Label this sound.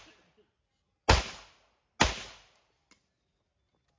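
pistol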